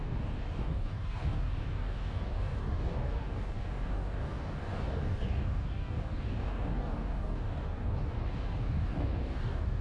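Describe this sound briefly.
Steady low rumble of a car driving along a paved road, with wind buffeting the microphone.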